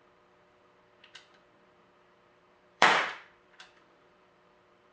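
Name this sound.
air pistol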